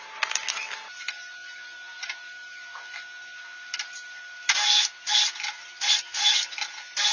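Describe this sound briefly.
A soft hiss.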